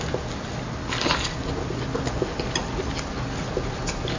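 Close-up mouth sounds of biting into a Popeyes fried chicken sandwich and chewing it: a crunchy bite about a second in, then scattered small wet clicks and crackles of chewing.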